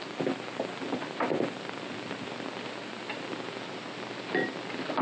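Steady hiss of an old film soundtrack, with a few short soft scrapes and taps as a spatula cleans beaten egg white off electric mixer beaters over a mixing bowl; the loudest comes about one and a half seconds in.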